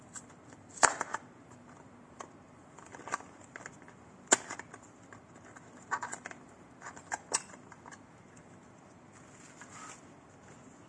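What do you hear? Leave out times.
Cardboard-and-clear-plastic lure box being handled and opened by hand: scattered sharp clicks and short crinkling rustles of card and plastic, with a few louder snaps.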